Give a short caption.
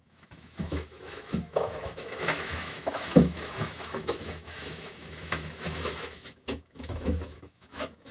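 Plastic bagging and cardboard packaging being rustled, crinkled and pulled off a dehumidifier as it is unpacked, in stops and starts.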